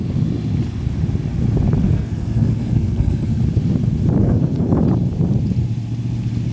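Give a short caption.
Engine of a full-track swamp buggy running as it drives closer through the marsh.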